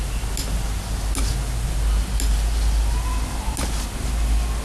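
Computer mouse clicking about five times, roughly a second apart, with a faint low hum underneath.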